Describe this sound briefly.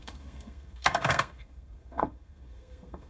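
Scattered small clicks and rattles of a key and a small padlock being unlocked and taken off a plastic circuit breaker lock-off clip.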